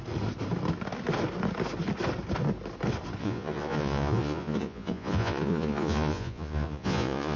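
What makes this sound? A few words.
slime handling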